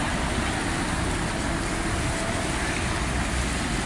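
Motorboats passing on a canal: a steady engine drone with the wash of water.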